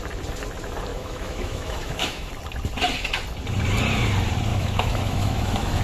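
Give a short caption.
Cooking at a wood-fired clay stove: a few sharp clinks and knocks of a metal spatula against an iron wok of simmering curry, over a steady low hiss, with animal calls in the background.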